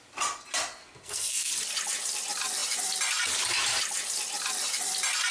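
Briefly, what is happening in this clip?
Kitchen sink sounds: tap water running steadily for a long stretch, with dishes and cutlery clinking and knocking as they are washed and set in a dish rack.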